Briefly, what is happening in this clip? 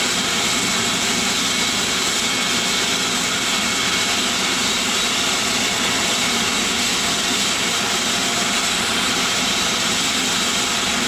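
Eurocopter EC135 air ambulance helicopter running on the ground: a steady turbine whine over an even rush, unchanging in level.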